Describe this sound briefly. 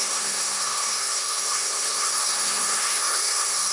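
Walkera V120D02S micro RC helicopter in flight: a steady, high-pitched electric motor whine with the buzz of the small rotors.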